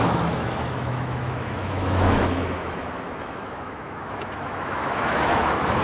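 Cars driving past close by one after another, three swelling-and-fading whooshes of tyre and engine noise, with a low engine hum under the first two.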